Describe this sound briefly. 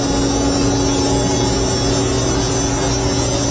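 Steady electrical mains hum in a machine shop.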